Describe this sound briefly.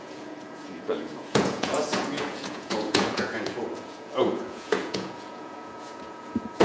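Knocks and clatter of a dough plate being handled and loaded into a bakery dough divider-rounder.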